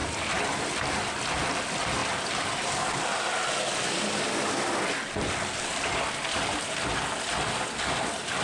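Tap water spraying into a plastic bowl while a rubber-gloved hand rubs and swishes scalded frogs in it, washing off their white skin membrane; a steady rush with irregular splashes and knocks throughout.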